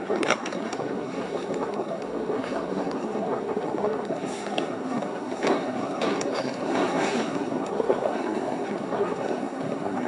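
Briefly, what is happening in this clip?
Steady background din of a restaurant, with a few sharp clinks of tableware over it.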